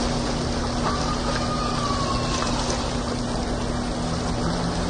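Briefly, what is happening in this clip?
Steady rushing water noise, like an underwater ambience, with a constant low hum underneath.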